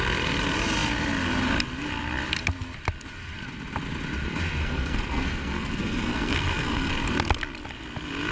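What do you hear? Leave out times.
Honda CR 250 two-stroke motocross bike revving hard under full throttle as it races among other dirt bikes, heard up close from on the bike.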